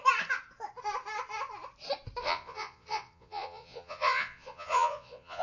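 A young child laughing in a long run of quick, high-pitched bursts that start abruptly.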